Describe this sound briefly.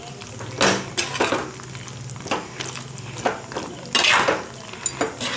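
A spatula stirring a thick curry in a stainless steel pan, scraping and knocking against the metal at irregular moments.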